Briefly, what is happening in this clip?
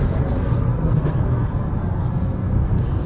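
Shoes and gear scuffing and scraping on granite rock, with a few sharp clicks and knocks.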